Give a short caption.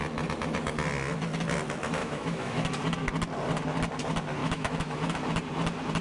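Many motorcycles idling and revving together in a crowd, with one close engine running steadily underneath.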